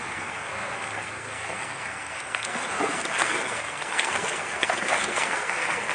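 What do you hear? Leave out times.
Outdoor water and wind noise: small waves lapping, with scattered faint knocks.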